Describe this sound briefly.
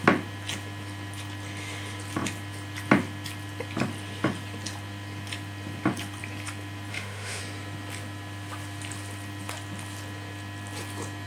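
Close-up eating sounds of rice and fried egg eaten by hand: irregular sharp smacks and clicks of chewing and fingers against the plate, over a steady low electrical hum.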